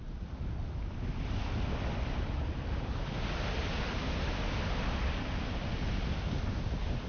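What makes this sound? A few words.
ocean waves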